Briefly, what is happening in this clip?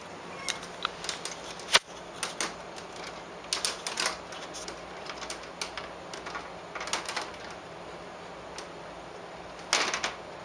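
A cat's claws hooking into and pulling free of a window screen's mesh as it climbs, giving irregular runs of sharp clicks and scratches.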